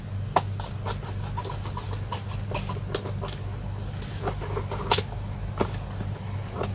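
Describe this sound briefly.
Scissors snipping and a cardboard laptop box being handled as it is opened: many scattered small clicks and scrapes, a few sharper ones, over a steady low hum.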